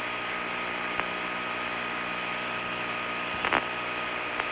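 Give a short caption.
Steady hum and hiss with several fixed tones, broken by a few short clicks.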